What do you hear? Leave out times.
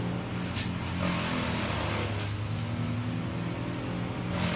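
Trailer-mounted wood chipper running steadily under load.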